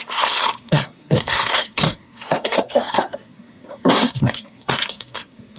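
A trading-card hobby box being unwrapped and opened: plastic wrapping crinkling and tearing along with cardboard handling, in a string of irregular crackles and rustles.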